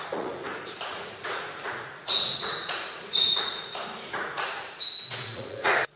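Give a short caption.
Table-tennis rally.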